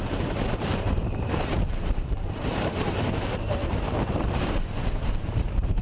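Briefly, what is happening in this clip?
Strong wind of a fire whirl buffeting the microphone: a loud, gusty rumble.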